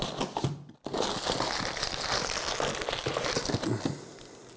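Foil-wrapped trading card packs and the cardboard of a hobby box being handled. A short rustle comes first, then steady crinkling with small clicks from about a second in.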